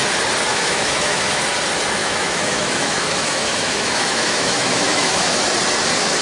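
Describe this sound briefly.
Toy electric train, the Marx Commodore Vanderbilt locomotive, running on tinplate track.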